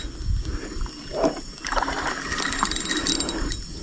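Water splashing irregularly with scattered sharp clicks as a small river fish is brought in on a fishing line.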